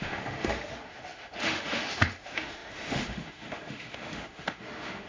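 Cardboard shipping boxes being closed and handled, with plastic packaging rustling and a few sharp knocks.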